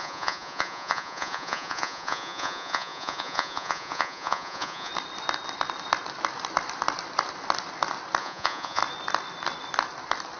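Audience applauding, a dense steady patter of many hands clapping. A faint high steady tone sounds briefly three times over it.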